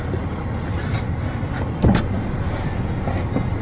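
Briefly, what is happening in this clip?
Steady low rumble of a car's engine and road noise heard inside the cabin.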